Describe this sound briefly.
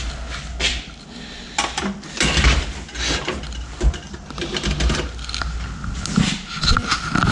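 Scattered clicks, knocks and handling noises as a hand presses buttons and switches on old computer equipment.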